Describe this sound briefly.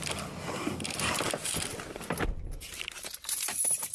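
A bunch of keys on a carabiner keychain jangles and clicks as it is handled.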